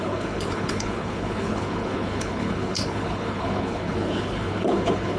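Light metallic clicks and taps from a laser printer's small pickup clutch solenoid and its spring being handled, with a sharper click about three seconds in and two louder knocks near the end, over a steady low hum.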